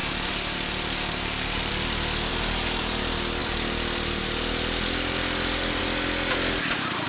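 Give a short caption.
Go-kart's small pull-start engine held at high revs in a burnout, the rear tire spinning on pavement with a steady hiss of scrubbing rubber; the tire is being worn through.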